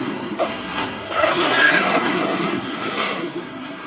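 Freight container flatcars (Koki 104 type) rolling through a station at speed: a steady rumble of steel wheels on rail with a clatter of wheel sets over rail joints, strongest near the end, and a brief high wheel-squeal tone about one and a half seconds in.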